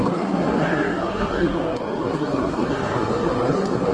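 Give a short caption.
Steady rushing of wind on the microphone mixed with waves breaking and washing on the beach.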